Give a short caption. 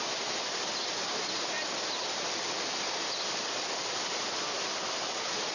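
Steady rushing of falling water, like a waterfall or fountain.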